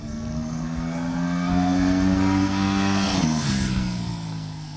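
Aprilia RS 457's 270-degree parallel-twin engine accelerating as the motorcycle rides up, its note climbing steadily, then flying past with the pitch dropping sharply about three and a half seconds in. The sound cuts off abruptly near the end.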